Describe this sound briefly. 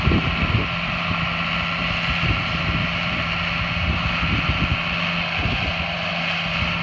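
Tractor engine running steadily while it pulls a working small square baler through the hay, with wind buffeting the microphone.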